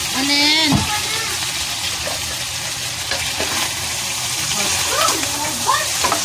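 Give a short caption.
Chicken and pork pieces sizzling as they sauté in a pot, stirred with a utensil, a steady frying hiss.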